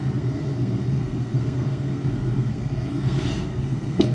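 Steady low hum, with a soft rustle about three and a half seconds in and a single light tap near the end as a 3D-printed plastic part is set down on a rubber mat.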